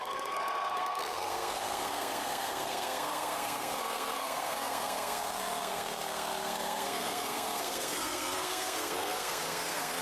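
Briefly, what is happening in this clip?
An unconverted two-stroke chainsaw running on hemp fuel, revved up and down over and over, its pitch rising and falling.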